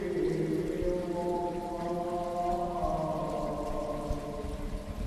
Lisboa, Nossa Senhora sa Encarnação
Portugal, European Union